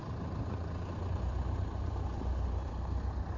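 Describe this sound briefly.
Case IH tractor's diesel engine running steadily under load as it tows a travel trailer through snow.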